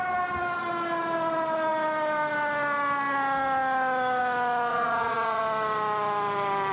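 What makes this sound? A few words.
siren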